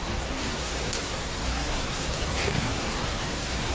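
Steady hiss of recording noise with a low hum underneath, and a few faint clicks of computer keys being typed.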